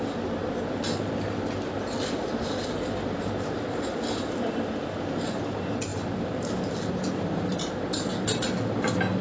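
Scattered light clinks and clicks of fingers working at stainless steel bowls and plates while crisp fuchka (pani puri) shells are broken and filled, thickest near the end, over a steady low hum.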